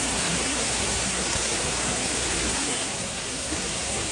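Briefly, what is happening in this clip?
The Rhine Falls in heavy flow, a loud, steady rush of falling and churning water heard at close range.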